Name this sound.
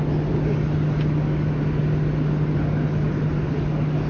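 motor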